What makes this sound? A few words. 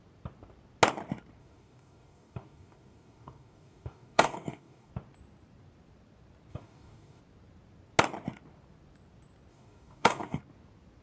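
pistol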